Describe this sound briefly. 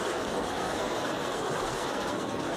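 Steady rushing road and wind noise from a vehicle driving along at speed, with no distinct engine note standing out.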